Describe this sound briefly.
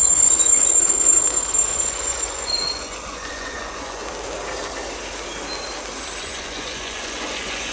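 Freight train of empty wagons rolling slowly round a curve, its wheel flanges squealing on the rail.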